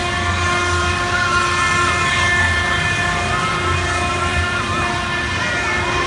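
Scrambler-type fairground ride running: a steady mechanical hum with several constant tones, and a low rumble that swells and fades every second or two as the cars swing around.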